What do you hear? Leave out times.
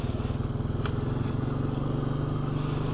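Can-Am Outlander Pro HD7 ATV's single-cylinder engine running at low speed under load, with scattered sharp snaps and scrapes of brush and branches against the machine.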